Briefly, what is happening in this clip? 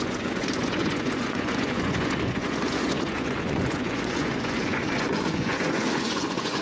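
Wind rushing over the rider's camera microphone together with the tyre and frame rattle of an e-mountain bike ridden fast over rough ground.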